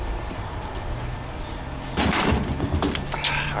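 A single loud thump or slam about two seconds in, over a low steady hum.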